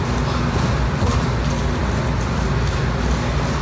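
Steady low hum with a single dull thump a little over a second in, as the body and Swiss ball shift during a knee tuck.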